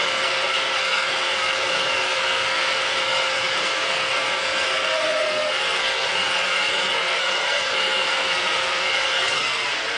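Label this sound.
lathe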